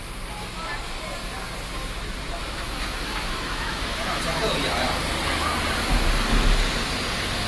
traffic sound, At the entrance to the sightseeing shops, Tourists